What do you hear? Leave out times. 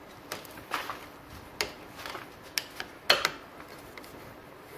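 Irregular metal clicks and short scrapes of a magnet-tipped screwdriver and the reverse gear knocking against the inside of an outboard gearcase as the gear is worked out of the housing.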